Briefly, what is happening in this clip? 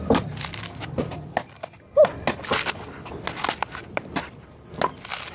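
Machete blade hacking into a coconut's fibrous husk and the husk being torn away: irregular sharp chops and cracks mixed with scratchy tearing of the coir fibres.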